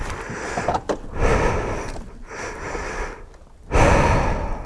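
A person breathing hard close to the microphone: several long, noisy breaths in a row with short pauses between them.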